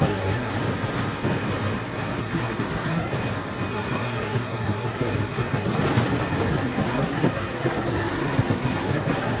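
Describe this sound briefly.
Airliner's jet engines at takeoff thrust and the rumble of its wheels rolling fast down the runway, heard from inside the cockpit during the takeoff roll past 100 knots. A steady, loud, even noise.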